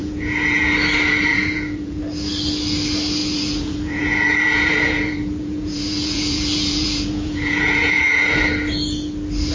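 A woman breathing slowly and audibly through the nose, long inhales and exhales in turn, each breath timed to a seated hip-circling yoga movement. There are about three full breath cycles, the loudest breath about eight seconds in. A faint steady hum runs underneath.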